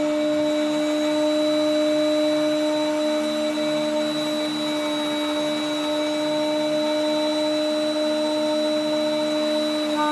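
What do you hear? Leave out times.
Delta 12½-inch portable thickness planer running as a board feeds through, a steady motor whine.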